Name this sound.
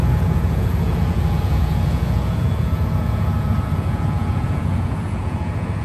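truck engine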